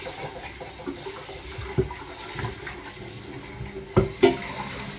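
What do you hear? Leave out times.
Water running from a tap into a kitchen sink, with scattered knocks and clatter of kitchenware.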